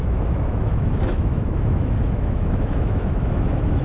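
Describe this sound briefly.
Steady rush of wind over the microphone with rolling noise from the pavement on a fast downhill ride.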